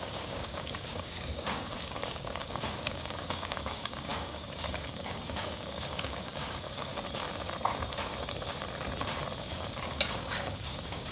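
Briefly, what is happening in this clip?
Soup bubbling at the boil in a metal pot, a steady quiet simmer, with small clinks and scrapes of a metal spoon as leafy greens are stirred into the broth.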